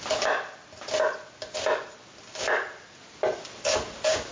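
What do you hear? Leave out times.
Chef's knife cutting a halved onion on a wooden cutting board.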